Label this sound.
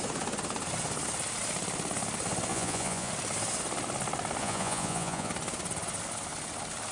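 helicopter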